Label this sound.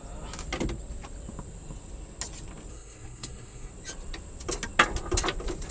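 fishing tackle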